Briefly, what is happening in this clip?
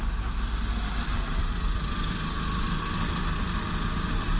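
Go-kart engine heard from the driver's helmet camera, running hard throughout.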